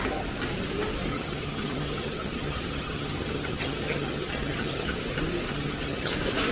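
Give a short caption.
Meat sizzling in a karahi wok as it is stirred.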